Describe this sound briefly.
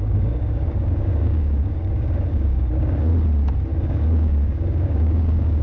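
Caterham Superlight's engine heard from its open cockpit at track speed, the revs dipping and rising again at several gear changes. A heavy low rumble lies under it throughout.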